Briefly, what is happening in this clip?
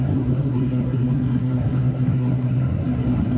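Series 283 tilting diesel railcar (KiHa 283) in motion, heard from inside the passenger cabin: its diesel engine running with a steady low hum over a constant running rumble.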